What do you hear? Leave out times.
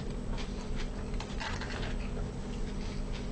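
A person chewing a bite of hot dog in a bun, with a few soft clicks and knocks, among them a paper plate set down on the counter; a steady low hum underneath.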